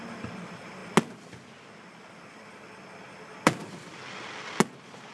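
Aerial fireworks going off: three sharp bangs, about a second in, a little past three and a half seconds, and near five seconds, the first the loudest.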